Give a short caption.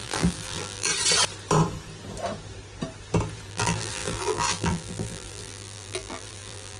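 Metal spoon stirring and scraping pasta with mince sauce in a large aluminium pot, with irregular clinks and scrapes against the pot's sides.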